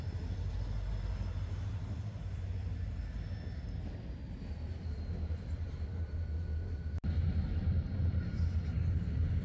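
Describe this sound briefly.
A freight train led by EMD GP40-2 diesel locomotives rolling past, the steady low rumble of its wheels on the rails.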